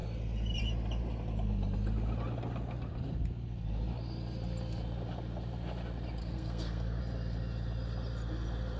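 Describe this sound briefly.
Heavy diesel engine of earthmoving machinery running steadily with a low drone, its load rising and falling a little.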